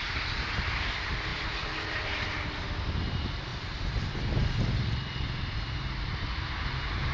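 Distant airliner engines, a steady rush of engine noise with a low rumble underneath.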